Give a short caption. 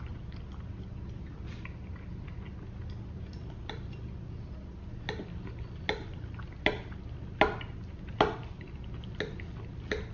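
Kitchen knife cutting down through a baked taco lasagna.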